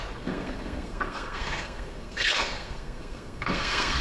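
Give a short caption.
An 8-inch drywall knife scraping joint compound onto a plaster outside corner, skim-coating to rebuild the square corner. Several faint scraping strokes of varying length.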